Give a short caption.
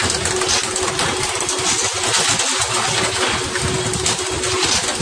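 Pole-and-line tuna fishing: a steady boat engine hum under rushing sea spray, with repeated sharp slaps as tuna are flung out of the water and land on the deck.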